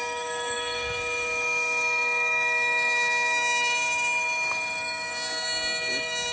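Motor of a trailer-mounted launch tower raising a large model rocket toward vertical: a steady, loud whine of several tones that holds its pitch throughout.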